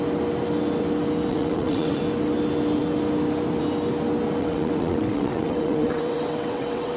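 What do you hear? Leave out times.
3000 Series CNC router's spindle running and cutting into a board sheet, a steady tone over the rushing hiss of its dust-collection hood and hose.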